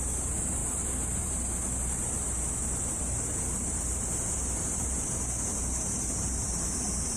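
Steady outdoor background noise: a low rumble with wind noise, and a constant high-pitched hiss over it.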